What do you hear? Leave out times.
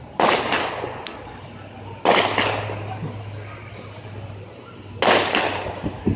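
Aerial fireworks bursting.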